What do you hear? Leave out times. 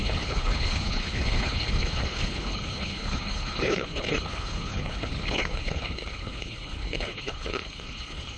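Wind rushing on the microphone of a motorcycle riding along a road, with the Kawasaki Vulcan S's parallel-twin engine running underneath.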